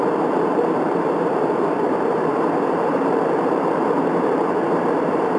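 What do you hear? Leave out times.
Jet airliner cabin noise in flight.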